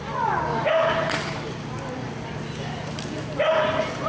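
A dog barking twice, once about a second in and once near the end.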